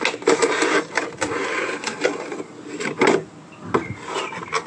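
Paperboard box being opened by hand: the card flaps and inner tray scrape and rustle as they slide apart, with a few sharp clicks of card.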